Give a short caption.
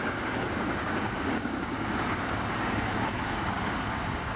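Container freight train passing at speed.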